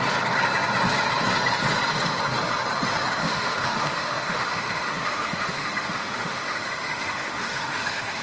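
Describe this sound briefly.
Electroputere LDE2100 (060-DA) diesel locomotive's Sulzer engine running as the locomotive shunts slowly.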